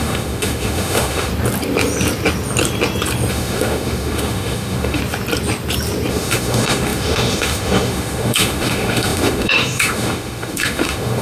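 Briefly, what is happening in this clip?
Close-up eating sounds: chewing, with a metal fork clicking and scraping on a glass plate now and then.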